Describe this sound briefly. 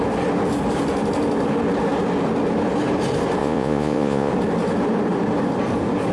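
Running sound of a JR 209 series 3100 train's GTO-VVVF inverter and MT73 traction motors, heard from inside the car.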